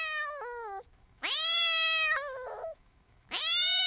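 Domestic cat meowing: long drawn-out meows about two seconds apart, each rising then sagging slightly in pitch.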